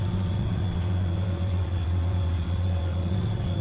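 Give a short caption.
Tractor engine running steadily under load while pulling a harrow, heard from inside the cab.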